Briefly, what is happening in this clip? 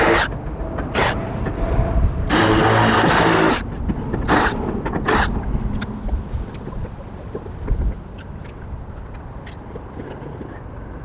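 Cordless drill driving roofing screws down through a steel barge capping into corrugated iron roof sheeting.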